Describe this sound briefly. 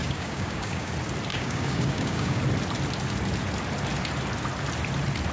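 Steady rain falling on a thunderstorm night.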